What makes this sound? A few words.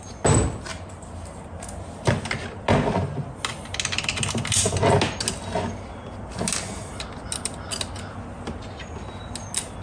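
power drill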